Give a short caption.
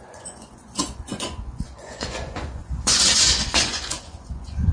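Scattered light clicks and clinks of steel tongs and tools being handled around a gas forge and its copper-filled crucible.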